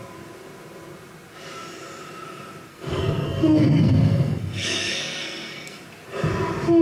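A woman's amplified voice vocalising into a microphone: two breathy, howl-like calls a little over three seconds apart, each sliding down in pitch, the first trailing off into a hiss of breath. Faint steady tones sound underneath.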